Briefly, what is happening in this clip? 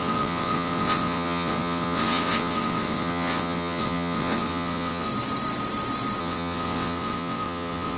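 Immufuge II serological centrifuge spinning test tubes: a steady whir with a constant high whine.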